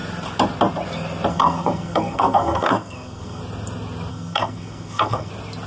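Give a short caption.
Irregular sharp metallic clicks and knocks from handling tools and the brushcutter's metal blade and gearhead during assembly.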